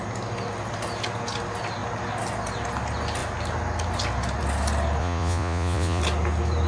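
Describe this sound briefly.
Puppies nursing from their mother: soft suckling smacks and clicks with a few small grunts, over short high chirps.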